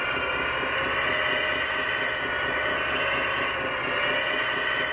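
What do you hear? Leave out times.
Hydraulic pump of a 1/14-scale RC CAT 330D excavator whining steadily over a low rumble, its pitch dipping and rising again and again as the boom, stick and bucket dig and swing under load.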